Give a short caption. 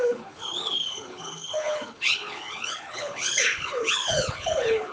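Four-day-old Barbado da Terceira puppy crying in rapid, high-pitched squeals that each slide down in pitch, with a few longer whines. It is crying at being handled through early neurological stimulation positions.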